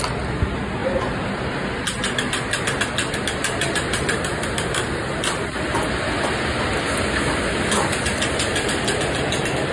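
Steady rushing drone of a commercial kitchen's exhaust hood fan, with runs of quick clicks and taps about one and a half seconds in and again near the end.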